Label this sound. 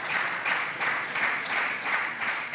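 applause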